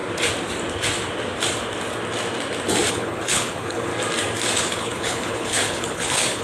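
Plastic courier mailer bag being cut and torn open along its side: a string of short crinkling, scratchy slices about every half second.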